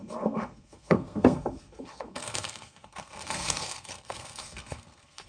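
Air purifier filters being handled: a sharp knock as a filter is pulled from the housing, two lighter clicks, then the filter's plastic wrapping crinkling and rustling for a couple of seconds.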